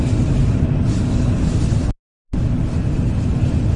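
Steady low rumble of a Shinkansen bullet train running at speed, heard from inside the car. The sound cuts out completely for about half a second midway.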